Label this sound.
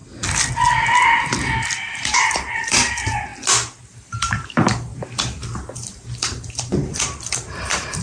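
rooster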